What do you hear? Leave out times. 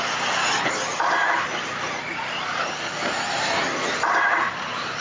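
1/8-scale electric RC buggies racing on a dirt track: the whine of their electric motors and drivetrains rising and falling with throttle, mixed with tyres scrabbling on the dirt.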